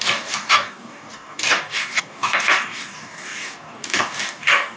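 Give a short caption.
Kitchen knife cutting a green bell pepper on a wooden cutting board.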